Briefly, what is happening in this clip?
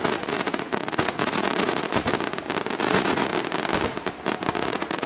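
Aerial fireworks display: a dense, unbroken barrage of shell bursts and crackling stars, with bangs following each other too fast to count.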